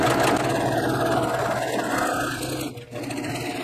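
Domestic electric sewing machine stitching a seam through two layers of quilting cotton, running steadily with a brief dip about three seconds in.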